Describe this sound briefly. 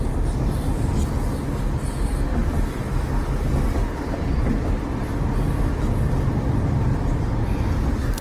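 Interior noise of a Nissan X-Trail being driven: a steady low rumble of engine and tyres on the road.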